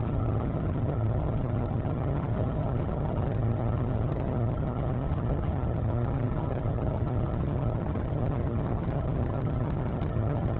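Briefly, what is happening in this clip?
Inverted Rotax 582 two-stroke twin driving a wooden three-blade propeller, running steadily in flight as heard from inside the cockpit. The engine and prop make a loud, unbroken drone that is heaviest in the low end.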